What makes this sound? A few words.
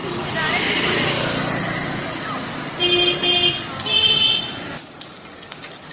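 vehicle horn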